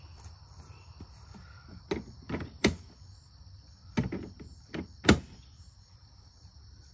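A run of sharp clacks and knocks, about six in three and a half seconds, from hard parts being handled and set in place while a cordless lawn mower is put together.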